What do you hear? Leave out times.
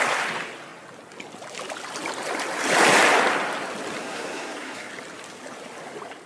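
Sea waves washing onto a beach.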